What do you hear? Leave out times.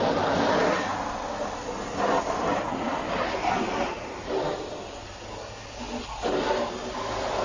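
A jet of water spraying into a truck's wheel well and undercarriage, rinsing off mud and cleaner as a steady hiss.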